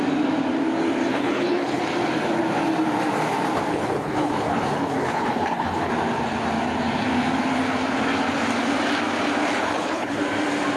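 Several racing trucks' engines running at speed around a short oval track. Their pitch rises and falls gently and the level stays loud and steady.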